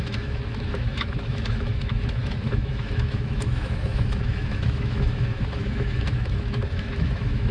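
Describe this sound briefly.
Ride noise from a camera mounted on a road bicycle climbing a paved road: a steady low rumble with scattered clicks and rattles.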